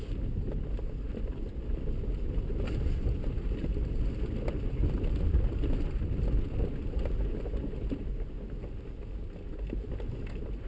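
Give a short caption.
Steady low rumble inside the cab of an off-road 4x4 rolling down a rocky trail.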